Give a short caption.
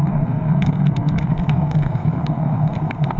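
Loud, steady motor-vehicle noise: an engine running with a constant low hum amid traffic, heard close up.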